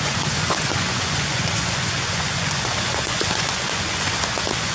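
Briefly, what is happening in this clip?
Steady rain pattering on forest leaves and leaf litter, an even hiss dotted with irregular sharper ticks of single drops.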